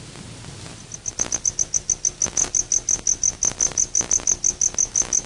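A cricket chirping in a fast, even rhythm of short high chirps, about seven a second, starting about a second in.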